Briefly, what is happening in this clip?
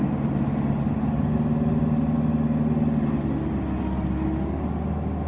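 New Holland C175 compact track loader's diesel engine running steadily while the machine works, lifting its bucket and travelling on its tracks.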